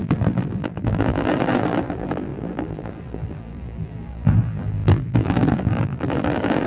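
Aerial fireworks shells bursting in two rapid volleys of sharp bangs, one just after the start and one about four and a half seconds in, each followed by a stretch of dense crackling.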